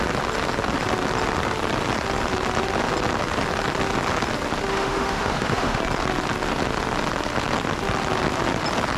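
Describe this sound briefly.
Rain falling steadily, a continuous even hiss of rain on surfaces.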